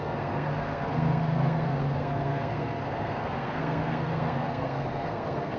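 Steady background noise with a low droning hum that grows louder about half a second in and fades out about four and a half seconds in.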